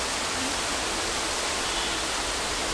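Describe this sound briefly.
A steady, even hiss with a low rumble underneath: outdoor background noise.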